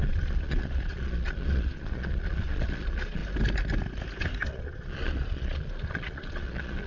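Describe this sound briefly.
Mountain bike riding over a dirt singletrack, heard from a camera on the bike: heavy wind rumble on the microphone under tyre noise, with scattered sharp clicks and rattles from the bike going over bumps.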